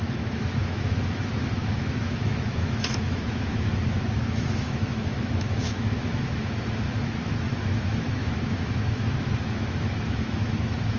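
Steady low background hum with an even hiss above it, broken by a few faint clicks around the middle.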